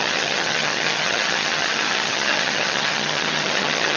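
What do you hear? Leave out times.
Park pond fountains: water jets spraying and falling back onto the pond surface, a steady even splashing hiss.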